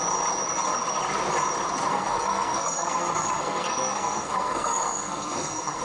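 A film soundtrack played over loudspeakers in a hall: a steady rushing noise with no words, and a thin high whine that comes and goes.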